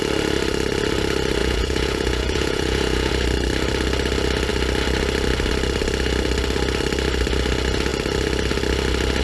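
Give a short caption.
O.S. FS-20 four-stroke glow engine running without a muffler at a low idle of about 3,000 rpm, turning a 9x5 propeller.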